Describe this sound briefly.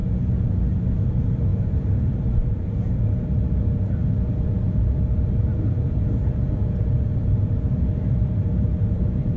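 Cabin noise inside an Embraer E175 airliner.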